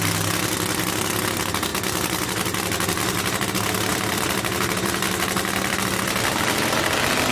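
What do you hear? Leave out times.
Car engine idling with a steady low note.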